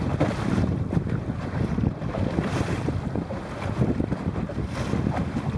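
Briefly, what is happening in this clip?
Wind buffeting the microphone in gusts, a low rumbling rush, over choppy water splashing and lapping.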